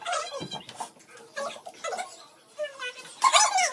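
Several people talking and exclaiming, with a loud, high-pitched exclamation about three seconds in.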